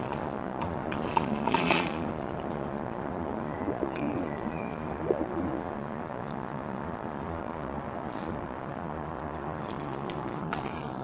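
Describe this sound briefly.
Distant bird calls over a steady outdoor hush.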